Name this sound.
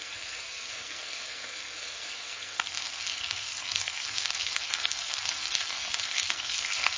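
frying chicken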